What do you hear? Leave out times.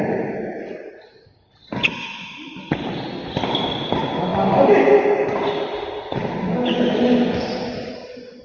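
Badminton rally in a large indoor hall: rackets striking the shuttlecock.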